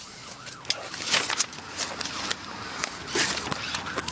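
Irregular knocks, clicks and rustling from a handheld camera being moved and handled, with a thin rising whine starting near the end.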